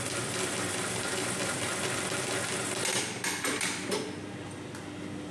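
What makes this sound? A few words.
sewing machine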